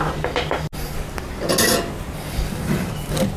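Small metallic clicks and taps from handling an alligator clip and its wire, then a short rustle about one and a half seconds in, over a faint steady low hum.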